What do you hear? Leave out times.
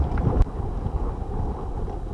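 Wind buffeting the microphone over the rumble of mountain bike tyres on a dirt track, with scattered small clicks and rattles.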